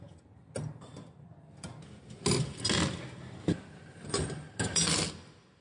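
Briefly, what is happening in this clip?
Sharp metallic clinks and clatter of steel spokes and spoke nipples being undone and pulled from a Honda CD70 motorcycle wheel. A few separate knocks come over a low rustle first.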